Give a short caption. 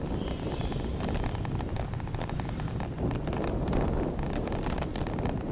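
Wind buffeting the microphone on a moving Honda Revo FI motorcycle, with the bike's small four-stroke engine running steadily underneath.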